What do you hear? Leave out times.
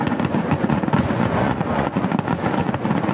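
Aerial fireworks shells bursting in a dense, unbroken barrage, with rapid crackling and no pause between reports.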